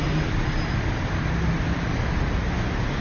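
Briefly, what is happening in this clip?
Steady city street traffic: car engines and tyres running along a busy boulevard.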